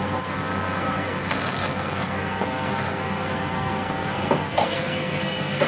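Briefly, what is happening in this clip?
Busy Chinese restaurant kitchen: a steady roar from the wok range and extractor hood, carrying several steady hums, with scattered sharp clanks of metal utensils.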